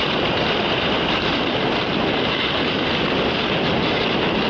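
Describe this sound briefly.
Wind buffeting the microphone during a fast ski run, mixed with skis hissing and scraping over groomed snow, a steady rushing noise.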